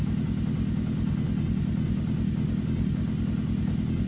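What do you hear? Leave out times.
A steady, unchanging low rumble.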